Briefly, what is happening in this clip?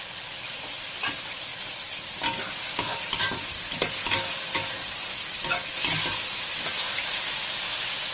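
Eggplant with chili and dried prawn sizzling steadily in an oiled wok.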